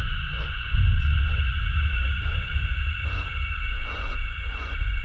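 Low rumbling drone with steady high-pitched tones held over it, swelling louder about half a second in.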